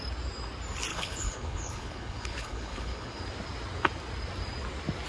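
Garden woodland ambience: an insect trills steadily at a high pitch, on and off, while a bird gives two short falling chirps a little under one and a half seconds in. A single sharp tick about four seconds in, over a low rumble.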